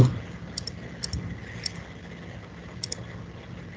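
A few faint, sharp clicks of a computer mouse, some in quick pairs, spaced irregularly over a quiet room background.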